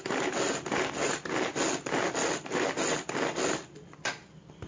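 Pigeon pull-cord handy chopper worked in quick repeated pulls, about three a second: the cord rasps out and rewinds while the blades spin through chopped onion, ginger, garlic and green chillies in the plastic bowl. The pulls stop just before four seconds in, and a single click follows.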